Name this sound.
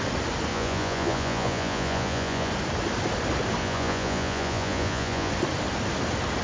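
water cascade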